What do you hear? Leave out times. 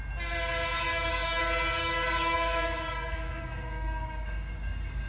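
Freight train's diesel locomotive horn sounding the grade-crossing signal as the train approaches.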